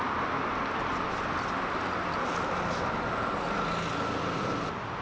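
Steady road traffic noise from passing vehicles, easing slightly near the end.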